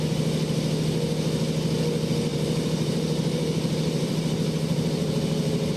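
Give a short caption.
Mercedes OM447h inline-six diesel engine of a Mercedes O405N city bus, heard from inside the passenger cabin, running at a steady pitch with an even low hum and no gear changes.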